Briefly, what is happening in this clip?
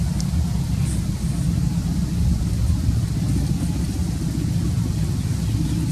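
A steady low rumble at an even level, with a few faint high ticks scattered through it.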